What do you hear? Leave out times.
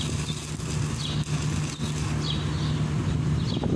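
Stick welding arc crackling and sizzling over a steady low machine hum, with a few brief breaks in the crackle.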